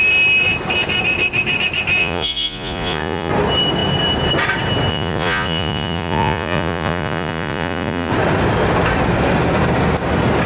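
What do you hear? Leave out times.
Cairo electric trams running along street track amid city traffic noise.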